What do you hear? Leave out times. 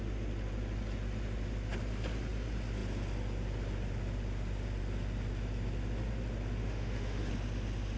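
New Holland mini excavator's diesel engine running steadily under load as its bucket tears into a beaver dam, with a few short knocks and scrapes of the bucket on mud and branches. Water rushes through the breach beneath the engine noise.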